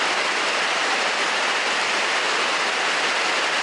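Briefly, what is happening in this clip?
Heavy rain falling in a steady, loud hiss.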